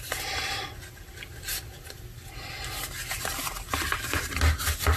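Cardstock rustling and a bone folder scraping along the fold of a paper book cover as its spine is rounded. A few sharp knocks come near the end, the loudest about a second before it finishes.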